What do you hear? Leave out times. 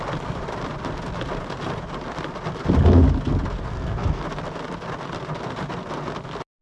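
Heavy rain pouring steadily.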